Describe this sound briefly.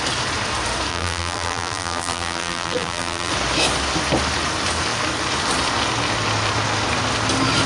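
Ground-meat and tomato stuffing sizzling steadily in a frying pan as it cooks, with a few faint clicks.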